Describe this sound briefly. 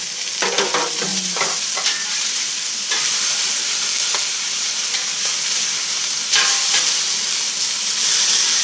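Food sizzling steadily on a hot Blackstone flat-top griddle, with metal utensils scraping and clinking on the steel cooktop in short clusters several times.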